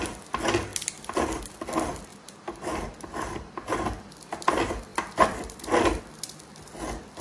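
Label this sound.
idiyappam press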